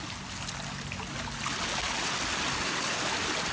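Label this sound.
waves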